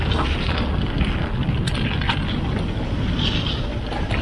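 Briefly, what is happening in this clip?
Mountain bike descending a dry dirt trail: steady wind rush on the camera microphone mixed with tyre rumble over the dirt.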